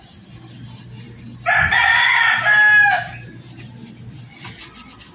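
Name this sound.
rooster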